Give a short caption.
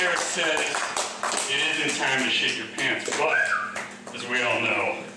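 Voices talking in a small room.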